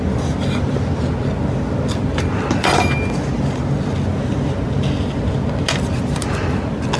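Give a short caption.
Craft supplies handled and set down on a desk.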